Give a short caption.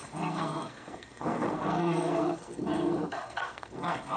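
Two dogs growling at each other in repeated bursts while they play-fight.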